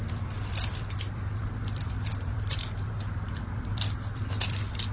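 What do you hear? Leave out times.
Costume jewelry being handled and sorted: scattered small metallic clicks and light jingling of chains, beads and a metal cuff bracelet.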